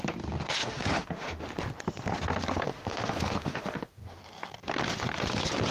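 Handling noise on a phone's microphone: rustling, rubbing and crackling knocks as the phone is carried and propped up, in two stretches broken by a short lull a little past the middle.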